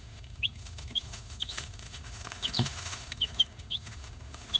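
Baby Rhode Island Red hybrid chicks, about five days old, peeping in short, high chirps scattered through, with a few light taps, one louder about three seconds in.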